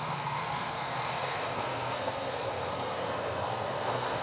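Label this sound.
roller coaster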